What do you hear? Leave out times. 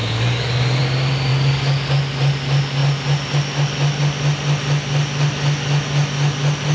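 International Harvester pulling tractor's engine running hard, with a high whine that climbs steadily in pitch for most of the time.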